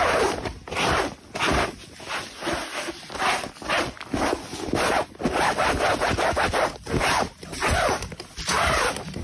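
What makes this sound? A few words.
cloth rubbing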